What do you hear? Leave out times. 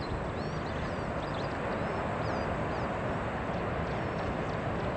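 Steady rushing outdoor noise, mostly wind on the microphone, with faint high bird chirps scattered throughout.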